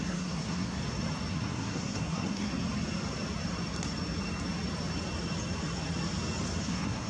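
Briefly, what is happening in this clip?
Steady outdoor background noise: a low engine-like rumble under a thin, steady high-pitched drone.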